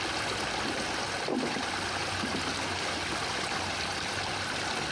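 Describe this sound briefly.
Small floating pond fountain bubbling: a steady trickle and splash of water.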